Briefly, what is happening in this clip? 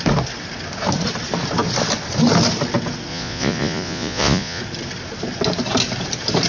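Cardboard box being opened and plastic-wrapped storage bags pulled out of it and set down: irregular rustling and crinkling of plastic and cardboard.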